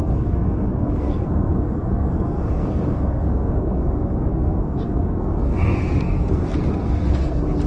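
Steady low outdoor rumble with no clear single source. A faint steady hum joins about four and a half seconds in, and a short high tone sounds about five and a half seconds in.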